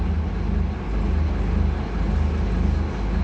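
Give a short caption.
Inside a city bus on the move: the Scania K250UB's rear-mounted diesel engine drones steadily over road and body noise.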